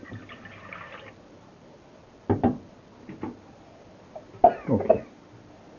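Apple juice poured from a glass jug into an enamel pot, a splashing pour for about a second and a half. A few short knocks follow, the loudest about four and a half seconds in.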